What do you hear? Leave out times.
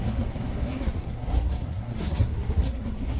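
Meter-gauge train with a steady low diesel rumble and repeated wheel clatter over rail joints.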